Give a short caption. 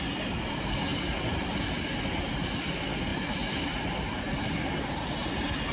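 Intermodal freight train of container flat wagons running past at speed: a steady noise of steel wheels on rail, with a faint high wheel squeal over it.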